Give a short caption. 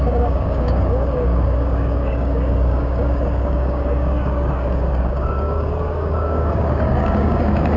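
John Deere 450J LGP crawler dozer's diesel engine running steadily under load as it pushes dirt, its note rising and falling with the throttle.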